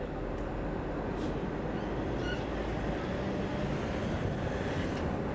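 Tram standing at a stop with its onboard equipment running, a steady rushing hum mixed with city street noise. A short faint high squeak comes about two and a half seconds in.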